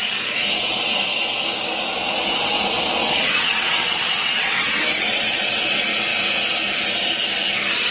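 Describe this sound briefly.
Plumber's soldering torch burning with a steady, loud hiss while heating a copper water-pipe joint for a solder repair; its tone shifts slowly.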